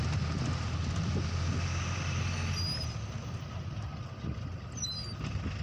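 Moving road vehicle heard from inside through an open window: steady engine and road rumble with rushing air and tyre noise. The deep engine note drops away about two and a half seconds in and the sound eases a little.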